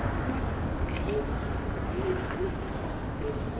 Berlin: Vermessungspunkt Maybachufer / Bürknerstraße - Klangvermessung Kreuzkölln ::: 19.02.2011 ::: 03:44
Berlin, Germany, 19 February 2011